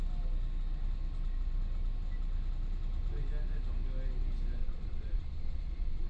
Banqiao, Taiwan - inside the Trains
inside the Trains, Sony PCM D50 + Soundman OKM II